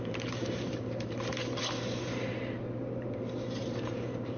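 Pages of a handmade journal of paper envelopes being turned by hand: soft paper rustles and flicks, the sharpest a little under two seconds in, over a steady low hum.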